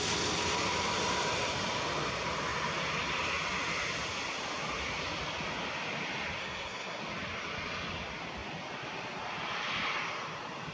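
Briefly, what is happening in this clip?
Twin-engine turboprop airliner passing low overhead on landing, its engine and propeller drone sliding down in pitch as it goes by. A long rumble follows as it touches down and rolls out.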